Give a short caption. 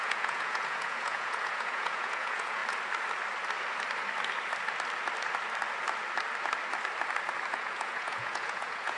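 Large audience applauding: many hands clapping in a dense, steady patter that holds at an even level throughout.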